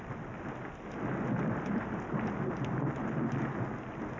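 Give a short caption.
Rain splashing onto dry, dusty desert ground.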